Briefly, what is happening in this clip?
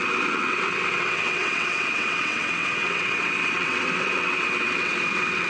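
Small electric chainsaw running at full speed, its chain cutting straight down into a small log, with a steady high whine.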